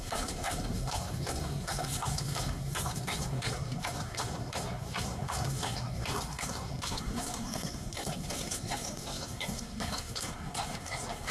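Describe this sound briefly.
Kanni dog and her puppies lapping milk from a metal bowl.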